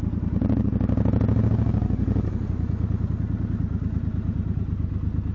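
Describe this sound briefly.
Triumph Scrambler 1200 XC's parallel-twin engine running through city riding.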